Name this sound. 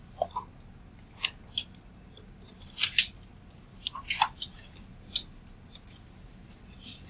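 handling noise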